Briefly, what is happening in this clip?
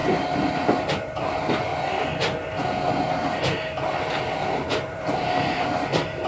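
Large-format roll-paper printer running as it prints.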